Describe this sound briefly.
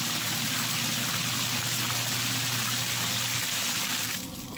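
A Zoeller M98 and a SmartBot sump pump running together, pumping out two basins: a steady rush of water with a low, steady motor hum.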